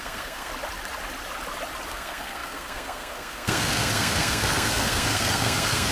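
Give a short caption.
Water rushing steadily along a narrow concrete irrigation channel, an even hiss with no distinct splashes.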